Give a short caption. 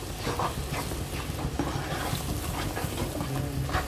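Scrambled egg with onion-tomato masala sizzling in a nonstick frying pan while a spatula stirs and scrapes it, with scattered short scraping taps against the pan.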